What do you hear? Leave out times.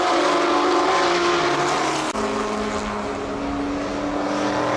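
Racing car engines at full throttle on a circuit. First, a Ford GT40's V8 moves away with its pitch dropping in steps.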